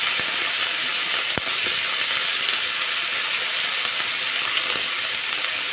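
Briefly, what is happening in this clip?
Potato slices and cauliflower stalks sizzling steadily as they fry in hot oil in a karahi.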